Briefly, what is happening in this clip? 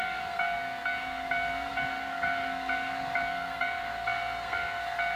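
Railway level-crossing warning bell starting suddenly and ringing on in a fast, even rhythm, the signal that a train is approaching.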